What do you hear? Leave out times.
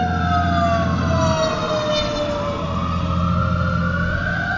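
Emergency-vehicle siren wailing in slow glides.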